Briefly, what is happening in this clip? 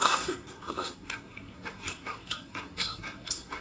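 Close-up chewing of kimchi udon noodles with bean sprouts and jeon: many soft, wet mouth clicks throughout.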